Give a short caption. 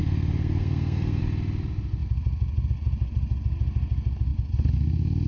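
2015 Indian Chief Vintage's Thunder Stroke 111 V-twin, through Rush Racing slip-on mufflers with 3.0" baffles, accelerating through the gears. The note climbs and drops back at each of several upshifts.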